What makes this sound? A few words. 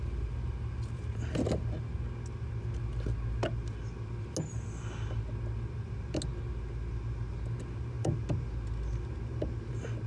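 pliers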